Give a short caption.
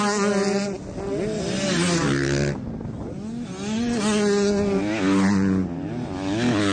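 Motocross dirt bikes racing past, engines revving hard: the pitch climbs steeply and drops back again and again as the riders accelerate and change gear.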